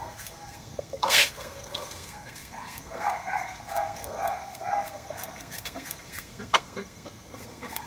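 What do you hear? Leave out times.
Chickens clucking on and off.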